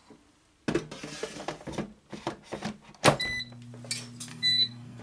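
Air fryer basket pushed back into a Gourmia air fryer, clattering and sliding, then shutting with a sharp clunk about three seconds in. The fryer beeps twice as its touch panel is pressed, and its fan starts a steady low hum.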